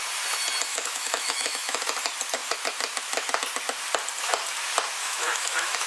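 Hand wood carving with steel chisels: a quick, irregular run of small taps and clicks as the blades bite and chip the wood, over a steady hiss.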